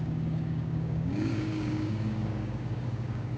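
McLaren Senna GTR's twin-turbocharged 4.0-litre V8 running at low revs as the car rolls slowly. The revs rise quickly about one and a half seconds in, with a short hiss, and then hold a little higher.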